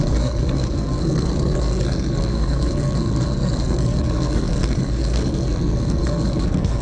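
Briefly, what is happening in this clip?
Motor vehicle running at a steady speed, its engine humming under loud road and wind noise.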